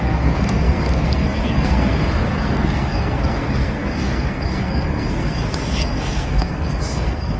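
Cardboard and wood scraps burning in a metal fire drum: a steady low rush of flames with scattered crackles and pops, thicker around the middle. A cricket chirps in an even, steady pulse behind it.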